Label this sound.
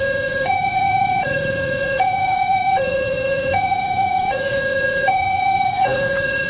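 level crossing alarm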